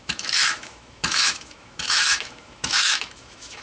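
A hand rubbing over two layered pieces of cardstock, pressing them together: four short rubbing strokes, roughly one a second.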